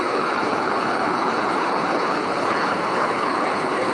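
Jet airliner's engines during a landing, a steady, unchanging noise.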